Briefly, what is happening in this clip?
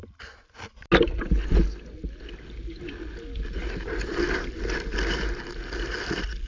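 Water sloshing and gurgling around a kayak.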